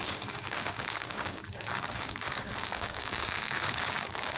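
Orange plastic mailer bag crinkling and rustling irregularly as it is handled and turned over.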